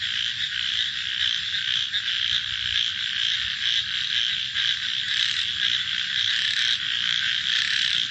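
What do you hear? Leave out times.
Dense chorus of many frogs calling together, a continuous massed din.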